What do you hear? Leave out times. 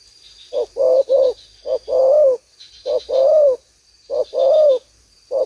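Spotted dove cooing.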